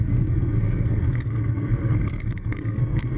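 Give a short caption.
Wind buffeting the microphone and tyres rolling on tarmac during a fast bicycle descent, a steady low rush broken by frequent knocks and rattles from bumps in the road.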